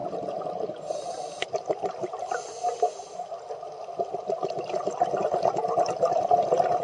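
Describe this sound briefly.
A scuba diver breathing through a regulator. Each breath is a short hiss on the inhale.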